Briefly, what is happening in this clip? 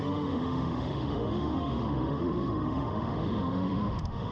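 A row of off-road dirt bikes, the rider's own Husqvarna among them, opening up hard together at a race start.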